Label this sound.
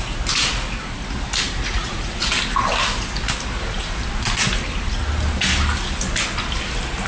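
footsteps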